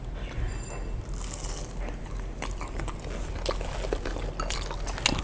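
Close-up crunching bites and chewing of crumb-coated fried fish (Bengali fish fry), with a run of crisp crunches in the second half.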